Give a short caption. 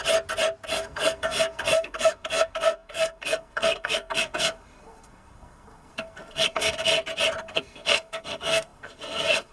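A steel knife blade is ground briefly on a bench grinder wheel in a few short bursts.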